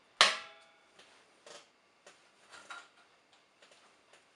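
Metal spring-clip latch on an ash vacuum's stainless steel drum snapping shut with one sharp click and a brief metallic ring about half a second in, locking the motor head onto the drum. A few faint clicks and taps follow.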